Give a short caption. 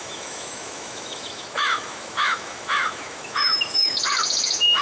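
Steady high-pitched chorus of insects in a field.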